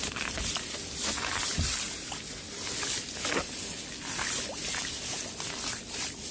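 A hand squelching and splashing in the shallow water and mud of a flooded rice paddy, pulling up weeds and stirring the mud at their roots. A few louder wet knocks come at about one, two and nearly three and a half seconds in.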